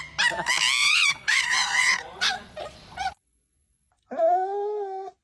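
Husky puppy crying out in a run of loud, high, wavering cries that stop about three seconds in. After a second's pause comes one lower, drawn-out animal call.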